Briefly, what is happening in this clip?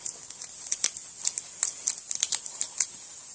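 Two rabbits chewing and tearing a fresh green leaf: a rapid, irregular run of small crisp crunching clicks as they bite off pieces.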